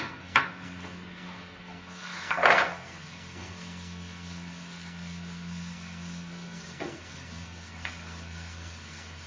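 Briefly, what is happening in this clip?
Wooden door panels and frame pieces handled on a concrete floor: a few sharp knocks and one louder scrape of wood, over a low steady hum.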